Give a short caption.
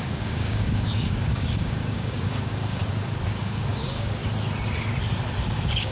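Countryside ambience: small birds chirping briefly and repeatedly over a steady low rumble.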